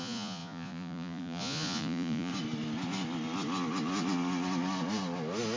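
Dirt bike engine revving hard as it climbs a steep hill, its pitch rising and falling over and over as the rider works the throttle. It is loudest in the middle and fades a little near the end.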